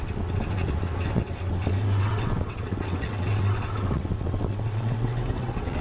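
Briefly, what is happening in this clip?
KTM X-Bow's turbocharged Audi 2.0 TFSI four-cylinder engine heard from the open cockpit while driving on track, its low drone rising in pitch under acceleration and dropping back with gear changes and lifts, over a steady rush of wind and road noise.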